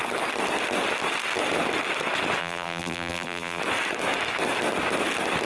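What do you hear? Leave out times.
Fireworks finale: many aerial shells and crackling stars bursting at once, a dense, continuous crackling and popping with no let-up.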